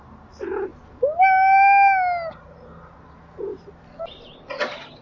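Domestic cat giving one long meow, about a second long, that rises and then sags slightly in pitch about one and a half seconds in. A couple of short, quieter sounds come before and after it.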